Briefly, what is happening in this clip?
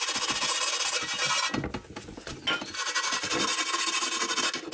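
Wire brush scrubbing an engine part clean.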